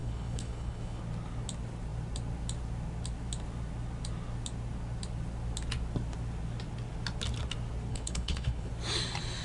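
Computer keyboard keys clicking faintly in scattered, irregular taps over a steady low hum, the taps coming closer together near the end, followed by a brief rush of noise.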